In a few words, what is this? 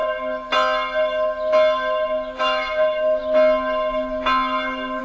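church bell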